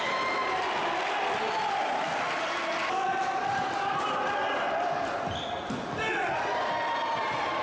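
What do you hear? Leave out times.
A basketball being dribbled on a hardwood gym court, with players and spectators shouting and calling out over a steady crowd din in the echoing hall.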